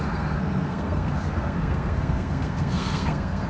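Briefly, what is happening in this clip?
Steady low hum and rumble of an electric commuter train heard from inside the driver's cab at a station.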